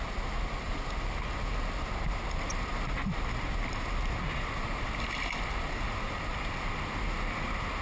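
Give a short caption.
Steady wash of river water around a kayak hull, with a few brief small knocks.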